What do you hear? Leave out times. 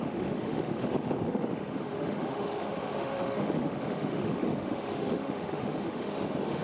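Squirrel helicopter hovering, its turbine engine and rotor running steadily, with a thin high whine above the rotor noise.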